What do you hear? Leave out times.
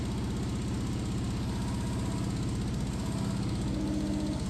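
Small engine of a 1-ton mini excavator running steadily and driving the hydraulic pump while the joysticks are worked, with slight shifts in pitch as the hydraulics take load.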